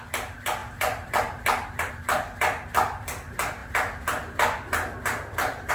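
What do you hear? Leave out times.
Jump rope skipping.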